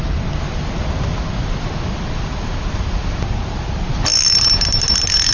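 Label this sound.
fishing reel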